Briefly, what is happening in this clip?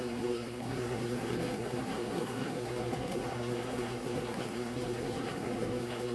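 Metal lathe running steadily with a constant hum while a parting tool cuts off the spinning tube.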